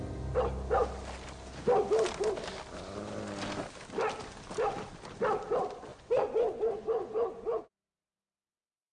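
Dog barking repeatedly: short barks, some single and some in quick runs, with the quickest run near the end. The barking cuts off suddenly about eight seconds in.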